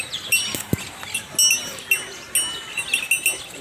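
Small metal bells tinkling in short, irregular rings throughout, with two sharp clicks close together about a second in.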